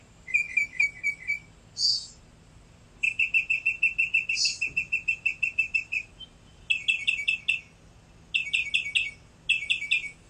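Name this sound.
bird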